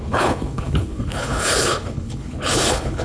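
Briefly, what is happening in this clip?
A person chewing a mouthful of soft, mushy kimbap (seaweed-wrapped rice roll).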